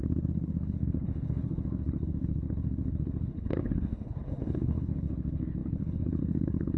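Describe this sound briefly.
Triumph Scrambler 900's parallel-twin engine through an Arrow aftermarket exhaust, heard from the rider's seat.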